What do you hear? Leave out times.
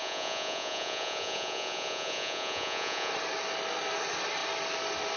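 Handheld electric hair dryer running steadily: an even rush of blown air with a thin, steady whine from its fan motor.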